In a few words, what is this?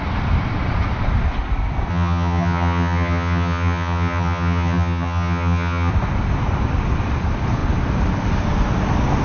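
wind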